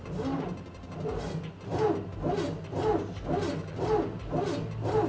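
Bizerba GSP HD automatic slicer slicing in auto mode: the blade motor hums steadily while the carriage drive gives a rising-and-falling whine with each stroke. The strokes come about once a second, then about twice a second from roughly one and a half seconds in.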